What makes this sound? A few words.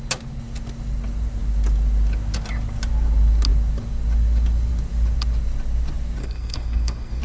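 hose fitting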